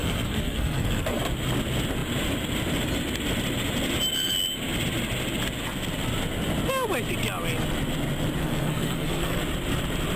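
Diesel shunting locomotive running as it moves slowly past at close range: a loud, steady engine rumble.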